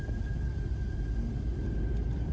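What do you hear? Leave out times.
Cabin noise of a Boeing 757-200 landing, heard from a window seat.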